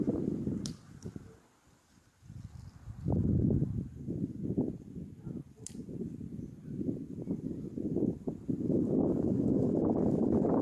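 Wind buffeting the microphone in uneven gusts. It drops away briefly about one and a half seconds in and builds again towards the end, with two short sharp clicks, about a half and five and a half seconds in.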